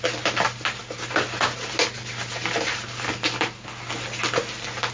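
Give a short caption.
A yellow padded mailer being pulled and torn open by hand: paper and plastic crinkling and rustling in quick irregular crackles.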